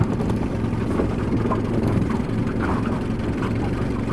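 Small outboard motor running steadily at low trolling speed, a constant low hum, with a few light knocks near the start.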